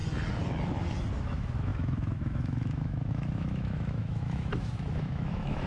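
Honda dirt bike engine running steadily, heard close up, with one sharp tick about four and a half seconds in.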